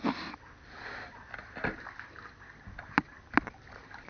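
Handling noise from a hand-held camera being moved: soft breathy rustling and several sharp clicks and knocks, the two loudest near the end about half a second apart.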